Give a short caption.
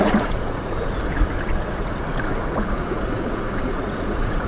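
Water splashing and sloshing over a steady hiss.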